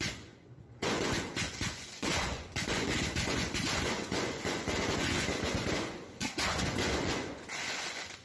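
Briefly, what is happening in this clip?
Aerial fireworks display: a rapid, nearly continuous barrage of bangs from shells bursting.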